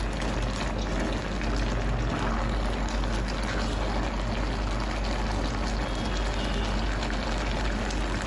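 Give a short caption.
Beans and plantain porridge simmering in a pot, a steady bubbling hiss with scattered small pops, while it is stirred with a silicone spatula.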